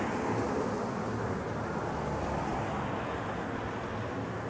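Steady road traffic noise from a busy multi-lane road, an even wash of passing cars, that cuts off abruptly just before the end.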